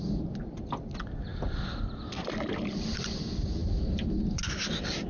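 Handling noise in a small fishing boat: scraping and rubbing, with scattered sharp clicks and a louder cluster of clicks a little over four seconds in, over a low steady rumble.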